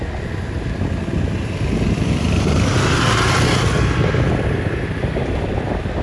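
A vehicle driving past, growing louder to its loudest about three and a half seconds in and then fading, over low wind rumble on the microphone.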